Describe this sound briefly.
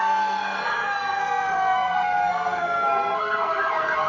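Several emergency-vehicle sirens sound together as police and fire vehicles pass.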